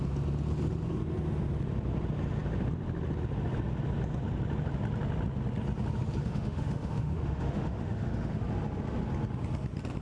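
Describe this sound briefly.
Vespa scooter and a pack of motorcycles riding close behind it, their engines running steadily at cruising speed: a constant engine drone with no sharp revs.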